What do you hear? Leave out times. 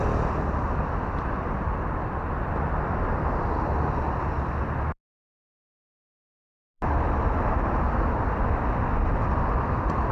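Steady outdoor background rumble with no distinct events.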